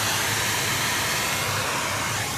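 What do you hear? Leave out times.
Handheld hair dryer blowing hot air onto leather to dry a freshly sprayed coat of leather lacquer finish, a steady airy hiss with a motor hum beneath that swells and eases as it is moved over the seat.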